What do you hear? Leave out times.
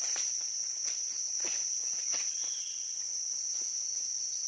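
Steady high-pitched chorus of tropical forest insects buzzing without a break.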